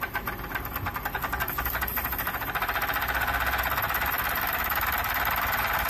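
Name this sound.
toy steam engine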